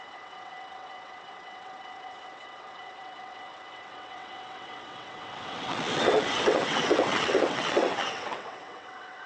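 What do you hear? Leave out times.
Dutch level-crossing warning bells ring steadily while the barriers are down.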